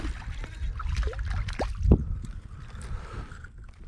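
A hooked crappie splashing at the water's surface as it is reeled in and swung up out of the water, with a loud thump about two seconds in. A low rumble runs underneath.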